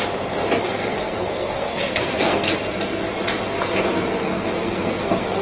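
Hattons OO gauge P class model locomotive running slowly: a faint steady motor hum with irregular light clicks of its wheels over the rail joints and points.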